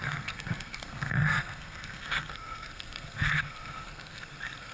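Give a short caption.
Dog sled running over packed snow: a steady hiss of the sled and wind on the microphone, broken by several sharp knocks.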